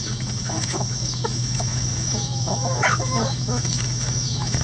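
A backyard flock of hens clucking as they forage, short scattered calls from several birds. A steady high-pitched drone and a low hum sit underneath, and a single sharp click stands out about two and a half seconds in.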